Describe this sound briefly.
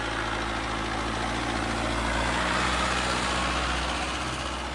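Mahindra 605 DI Arjun Novo diesel tractor engine running under load as it drags a weighted tine harrow through loose soil.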